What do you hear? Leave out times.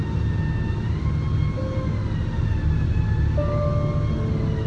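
Steady low rumble and hiss of a compressed-air paint spray gun in use. Over it a faint tone rises and falls slowly, with a few short held notes.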